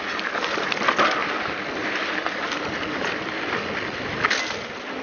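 Mountain bike rolling down a dry, rocky dirt trail: tyres crunching over loose gravel, with the frame and parts rattling and clicking, and one sharper clack about four seconds in.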